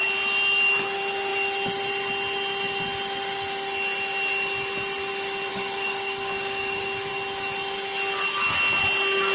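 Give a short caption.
A 12-volt handheld car vacuum cleaner (RNG Eko Green, 106 W, wet/dry) runs with a long crevice nozzle, its motor giving a steady whine. The pitch shifts slightly a few times as the nozzle is worked into the gaps between the car seats.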